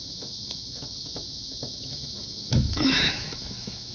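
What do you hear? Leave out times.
Handling noises: faint clicks and rustling.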